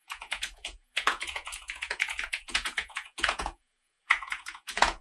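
Typing on a computer keyboard: quick runs of keystrokes broken by short pauses, with a few harder strokes near the end.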